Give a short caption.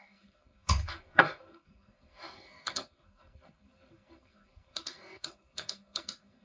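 Computer keyboard and mouse clicking in irregular runs.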